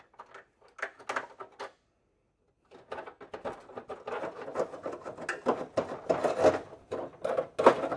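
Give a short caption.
Hand snips cutting rusty sheet steel on a Model A trunk lid, an uneven run of short metallic crunching snips.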